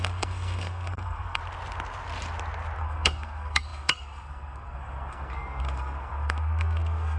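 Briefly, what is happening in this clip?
Digging in leaf-littered forest soil with a spade.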